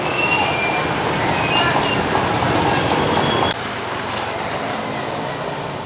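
Busy street traffic: motorcycle and tricycle engines running close by, with a few short high beeps over the rumble. About three and a half seconds in the sound cuts abruptly to a steadier, quieter road noise.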